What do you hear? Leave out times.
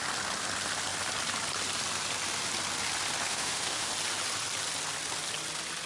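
Water gushing from an outlet pipe on a house wall and splashing into shallow floodwater.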